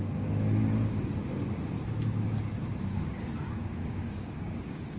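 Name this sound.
engine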